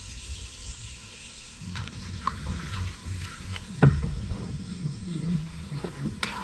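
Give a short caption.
A canoe paddled through a shallow riffle.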